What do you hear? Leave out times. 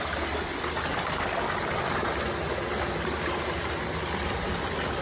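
Steady rush of water pouring over a concrete spillway into a shallow pool.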